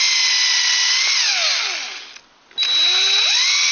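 DeWalt cordless drill running at full speed, drilling screw holes into building block. About a second in it winds down with a falling whine and stops, then about two and a half seconds in it starts again, the whine rising and holding steady for the second hole.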